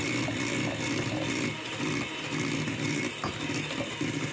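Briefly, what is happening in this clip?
Electric hand mixer running steadily.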